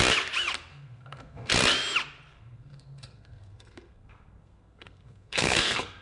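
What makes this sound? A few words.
impact wrench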